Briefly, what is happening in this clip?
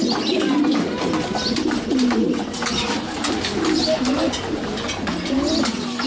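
A flock of racing pigeons cooing, many overlapping coos without a break, with scattered sharp clicks among them.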